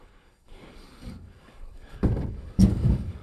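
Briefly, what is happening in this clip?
Firewood rounds of dry black locust knocking and thudding as they are handled at a pickup truck's bed.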